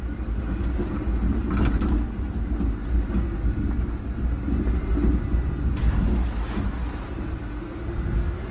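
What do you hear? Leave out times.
Off-road vehicle driving slowly over a rough, rocky dirt track: the engine runs steadily with its note shifting under load, over a constant rumble from the rough ground.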